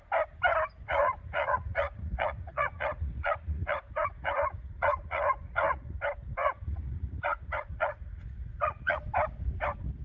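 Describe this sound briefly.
Beagle hounds barking on a scent track.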